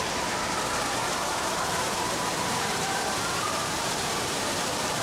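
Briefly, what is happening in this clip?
Crowd babble of many voices over a steady rushing noise, with no single sound standing out.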